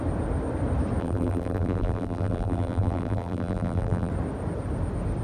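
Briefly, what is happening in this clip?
Jet airliner's engines rumbling as it rolls out along the runway after landing.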